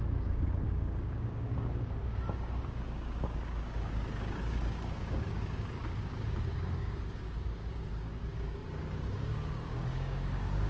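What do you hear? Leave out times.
A motor vehicle's engine running with a steady low hum.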